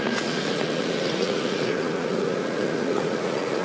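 Steady background noise with a few faint clicks.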